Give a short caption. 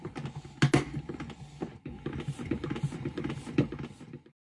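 Electric-motor-driven air-cylinder mechanism of a DIY milker running inside a closed plastic toolbox, its speed set by an adjustable power supply. It starts slow with sparse clicks.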